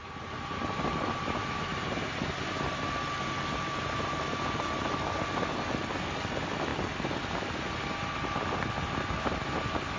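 John Deere 5045D tractor's three-cylinder diesel engine running steadily as the tractor drives along a road, heard from the driver's seat, with a steady thin whine above the low drone.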